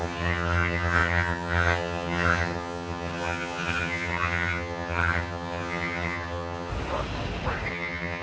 Some frogs as I recorded them on Sunday the 3rd of April 2022 at the park of Athalassa in Nicosia, Cyprus.
Some voices can be heard at the background, such as children playing etc.
Recorded with the iphone xs and the just press record app.
afternoon, Spring, ambient-sound, Cyprus, park, field-recording